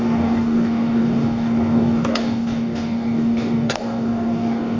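Steady electrical hum of machinery, with a few sharp metallic clicks, the loudest about four seconds in.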